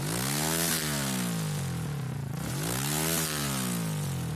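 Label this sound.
motorcycle engine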